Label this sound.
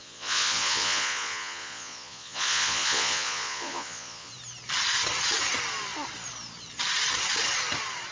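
electric drill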